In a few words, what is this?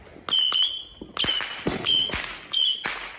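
firecracker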